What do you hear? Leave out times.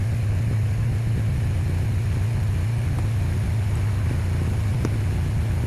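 Kawasaki Concours ZG1000's liquid-cooled inline-four engine idling steadily while it warms up after a cold start.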